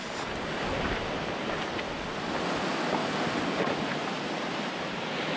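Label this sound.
river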